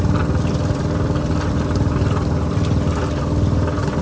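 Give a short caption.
Diesel generator set running under load from the boat's water heater, first heard at its wet exhaust outlet on the hull side with cooling water splashing out into the water.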